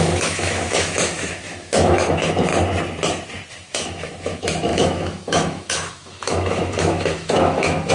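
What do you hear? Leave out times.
Metal spatula scraping and knocking against a metal kadhai while softened, cooked pumpkin is stirred and lightly mashed, in a dense run of irregular clicks and scrapes.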